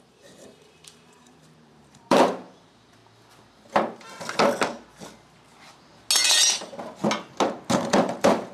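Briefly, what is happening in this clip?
Hammer blows: a few separate knocks.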